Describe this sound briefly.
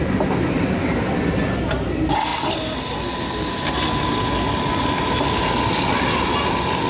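Automatic coffee machine dispensing milk into a paper cup.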